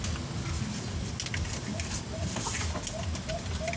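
A chicken clucking faintly, starting about halfway: an even run of short notes about four a second, over a low steady rumble. Two light clicks come before it.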